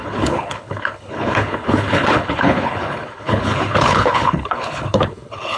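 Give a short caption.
Handling noise: irregular knocks, clicks and rustling as plastic toy train-set pieces and their packaging are moved about and set down.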